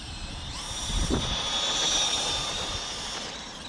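Tamiya M05 electric RC car with a brushed motor and high-speed gearing running flat out, its high-pitched motor and gear whine coming in under a second in, holding steady, then fading as it runs away. A brief low rumble comes about a second in.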